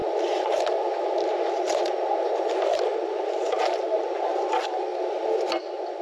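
Fillet knife cutting a fish fillet off along the rib cage, with a short sharp click or crunch about once a second as the blade passes over the ribs, over a steady background hiss.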